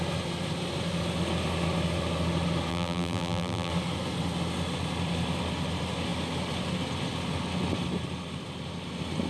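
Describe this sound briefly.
Kubota DC-105X rice combine harvester running steadily under load as it cuts and threshes rice, a continuous diesel engine drone with a low hum.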